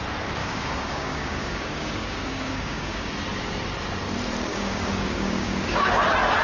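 Steady road traffic noise from cars passing on a busy multi-lane road, growing markedly louder about six seconds in.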